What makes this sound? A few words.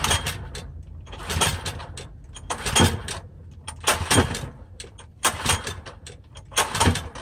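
small engine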